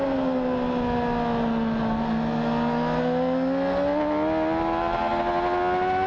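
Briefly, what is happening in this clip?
Onboard sound of a race motorcycle's engine running hard at high revs over a rush of wind noise.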